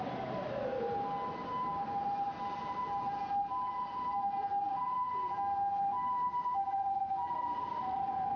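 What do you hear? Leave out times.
Emergency vehicle siren on a Japanese street.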